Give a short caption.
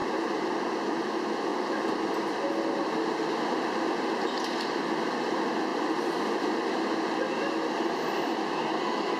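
R142A subway train pulling out of an underground station and running past the platform, a continuous rumble of wheels on rail.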